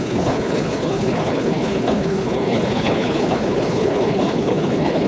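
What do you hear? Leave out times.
Freight train of sliding-wall bogie vans rolling past close by: a steady rumble of wheels on rail.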